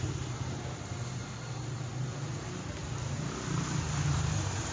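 A vehicle's engine idling with a low, steady hum, swelling briefly near the start and again about four seconds in, while a motorbike passes in the street.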